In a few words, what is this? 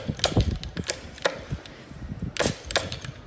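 gearbox gears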